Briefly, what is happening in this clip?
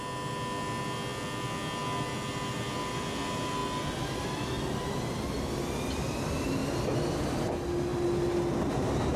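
The Joshin Electric Railway 250 series electric train stands humming with steady tones.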